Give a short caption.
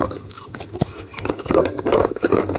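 A person biting and chewing crunchy dry clay pieces: a dense, irregular run of crunches.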